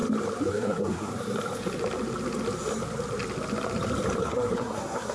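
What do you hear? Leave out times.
Muffled underwater sound of scuba divers breathing through their regulators, with their exhaled bubbles rushing and bursting in swells.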